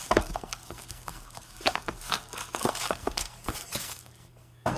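Foil wrappers of trading card packs crinkling as they are handled, in a run of short crackles, with a soft thump near the end.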